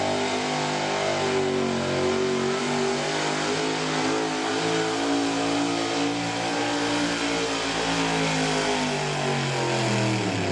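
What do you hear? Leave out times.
Modified gas pickup's engine running hard under load, pulling a weight sled.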